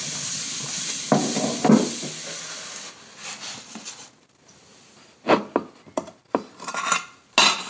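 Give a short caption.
A paper towel wet with mineral spirits is rubbed back and forth over porcelain floor tile, a steady scrubbing hiss with a few knocks, cleaning the sanded tile before painting.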